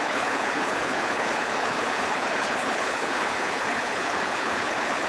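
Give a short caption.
Steady rain falling on dense leafy forest foliage, an even hiss with no other sound standing out.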